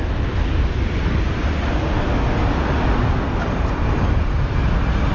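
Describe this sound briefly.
Wind noise on the microphone under steady road traffic.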